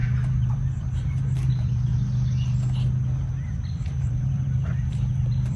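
A steady low hum, with faint scattered clicks and a short rustle at the start.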